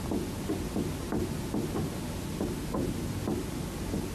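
Marker pen tapping and scraping on a whiteboard as an equation is written out: about a dozen short, light knocks, a few each second, one for each stroke of the pen.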